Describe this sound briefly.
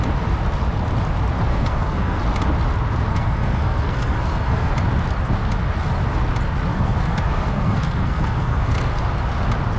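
Steady road and engine noise of a moving car, heard from inside, with a deep even rumble and no change in speed.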